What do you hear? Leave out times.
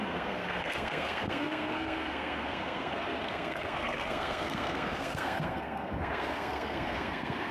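Water sloshing and splashing as people wade and swim through shallow muddy water, over a steady rush of moving water.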